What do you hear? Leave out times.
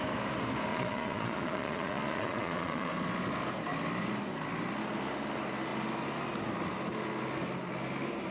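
Heavy vehicle engine running close by, its engine speed slowly rising and falling.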